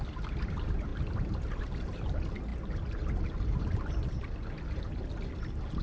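Water rushing and splashing along the hull of a boat under way: a steady noise with a heavy, uneven low rumble.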